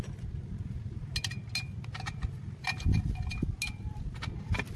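Scattered clicks and light metallic clinks as a drill stand's steel column is handled and fitted into its base, some with a short ringing tone, with a few dull knocks about three seconds in and one loud knock at the very end.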